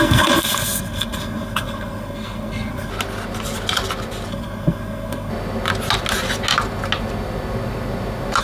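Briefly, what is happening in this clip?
Handling noise from two plastic wireless gaming mice, a Logitech G Pro X Superlight and a G305, being lifted and turned over in the hands: scattered light plastic clicks, taps and rubs.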